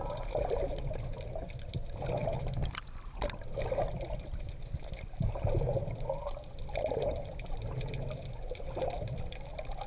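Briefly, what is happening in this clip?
Swimming strokes in open sea: water sloshing and splashing.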